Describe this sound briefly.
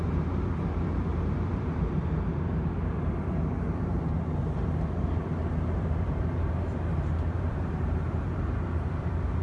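Steady drone inside the cabin of a Boeing 717-200 in flight: its rear-mounted Rolls-Royce BR715 turbofans and the rush of air past the fuselage, with a constant low hum beneath.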